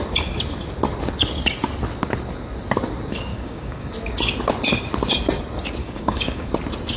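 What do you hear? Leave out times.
Tennis rally: sharp pops of the ball off racket strings and ball bounces on the court at irregular spacing, with footsteps between them.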